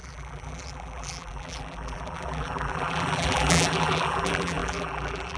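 A road vehicle driving past: a rushing noise that swells to a peak about four seconds in and then fades, over a steady low hum. Short high cheeps come several times, typical of a bulbul chick begging for food.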